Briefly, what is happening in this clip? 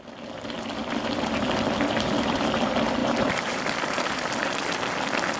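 Budae-jjigae (Korean army stew) broth boiling and bubbling in a shallow pan. The bubbling cuts and changes several times.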